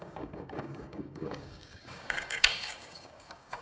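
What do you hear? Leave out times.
Cut plywood pieces of a jigsaw-cut woodblock being slid and fitted back into place by hand: small wooden knocks, clicks and scrapes.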